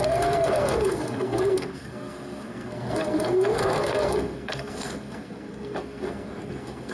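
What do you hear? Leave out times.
Domestic electric sewing machine stitching a seam in three short runs, its motor speeding up and slowing down in pitch each time, with quieter pauses between runs.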